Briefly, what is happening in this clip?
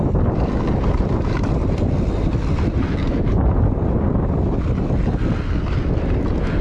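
Wind buffeting the microphone of a camera on a mountain bike descending a dirt trail at speed, mixed with tyre rumble on the dirt and a few light rattles of the bike.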